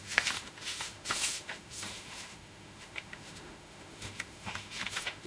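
Brown gummed paper tape, a long strip with its glue side dampened, rustling and crinkling in a series of short, faint rustles as it is handled and laid down over the edge of the wet watercolour paper.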